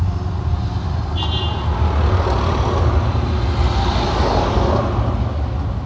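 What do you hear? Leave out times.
Background road traffic.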